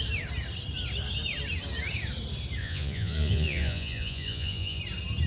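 Many caged contest songbirds singing at once, a dense overlap of repeated downward-sliding whistles and quick trills, over a low background rumble.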